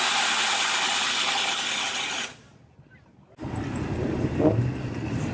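A loud, steady hiss that cuts off abruptly about two and a half seconds in, followed by about a second of near silence. Then comes a low background rumble with faint voices.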